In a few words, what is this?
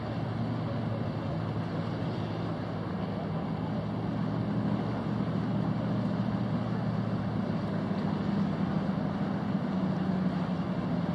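boat engine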